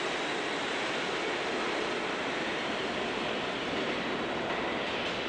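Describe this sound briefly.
New York City subway A train pulling out of an underground station and running away into the tunnel.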